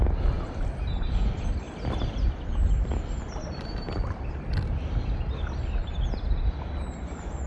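Riverside ambience: a steady low rumble of wind on the microphone and moving water, with birds calling in short, high whistled notes, several of them falling in pitch, scattered throughout.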